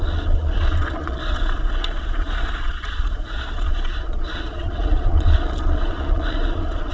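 Wind buffeting the camera microphone while an enduro e-mountain bike is ridden fast down a trail: a heavy, gusting rumble over the hiss of tyres on dirt, with a few sharp rattles from the bike.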